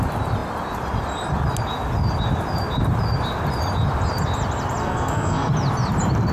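Small songbirds singing: short high chirps repeat about twice a second, with a quicker flurry of notes a little past the middle. Under them runs an uneven, gusty low rumble of wind on the microphone.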